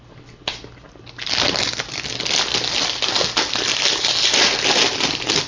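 Plastic wrapper of a packaged honey bun crinkling and crackling as it is handled and torn open, starting about a second in after a single light click.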